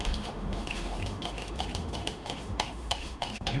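Wooden chopsticks stirring natto in a bowl: irregular light clicks and taps of the chopsticks against the bowl as the sticky fermented soybeans are mixed with their sauce.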